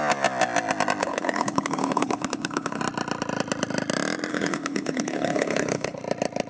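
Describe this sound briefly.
Beta RR 50 supermoto's 50cc two-stroke engine running with no exhaust fitted, so it sounds straight off the exhaust port. It is revved and ridden with the pitch climbing and dropping over and over.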